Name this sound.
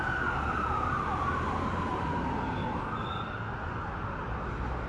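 siren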